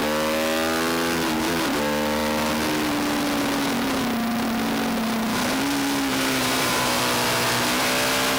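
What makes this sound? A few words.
motorcycle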